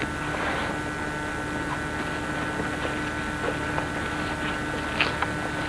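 Steady hum with a few thin high tones held underneath, and scattered faint clicks and scuffs; the sharpest clicks come about five seconds in.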